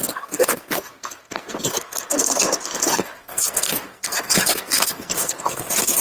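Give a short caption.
Black plastic wrapping and packing tape crackling, rustling and tearing as they are slit with a cutter knife and pulled off a packaged tyre, in a rapid, continuous run of crinkles and rips.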